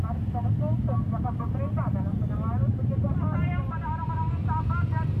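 Steady low rumble of motorcycle and car engines idling and moving in queued traffic, with people's voices talking over it.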